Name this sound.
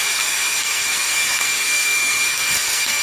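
handling noise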